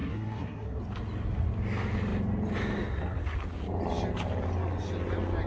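Outdoor background at a busy market: a steady low hum with faint, distant voices.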